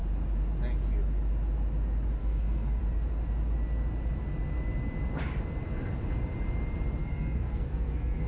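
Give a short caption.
Steady cabin noise inside an Airbus A321 on its approach.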